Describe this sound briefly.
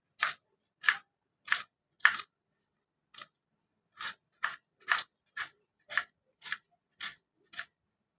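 Knife slicing a red onion on a plastic cutting board.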